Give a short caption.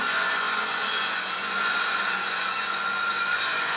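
Bosch track saw cutting a sheet of 18 mm MDF along its guide rail: a steady sawing noise with a motor whine that wavers under load.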